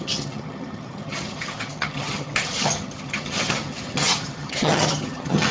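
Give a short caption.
Footsteps and knocks of people walking into a derelict room.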